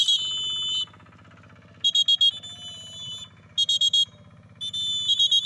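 Plastic pea whistle blown in four loud blasts, a long one, two short trilling ones and another long one, a recall signal to a parrot in free-flight training.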